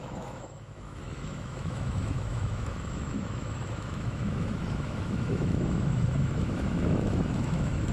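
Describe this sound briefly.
Engine and road noise of a moving vehicle heard from on board.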